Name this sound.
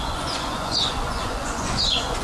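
bird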